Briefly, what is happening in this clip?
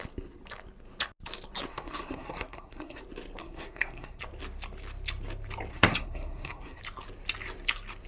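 Close-miked mouth sounds of a person eating goat trotter (mutton paya) curry with rice: chewing, with many wet clicks and smacks.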